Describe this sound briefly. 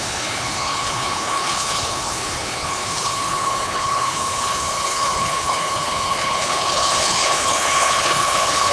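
Turbine engine of a scale RC Sikorsky S-64 Skycrane model helicopter in flight.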